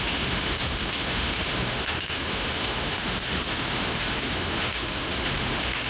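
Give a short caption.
Sausage stuffing: a steady soft crackle, like light rain, as ground venison is forced into the casing and the filled sausage is handled and coiled on the counter, with scattered light clicks.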